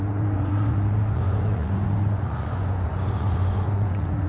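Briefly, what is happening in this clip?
A steady low motor hum.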